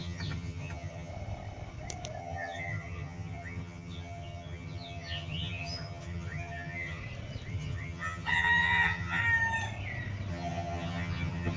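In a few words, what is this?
rooster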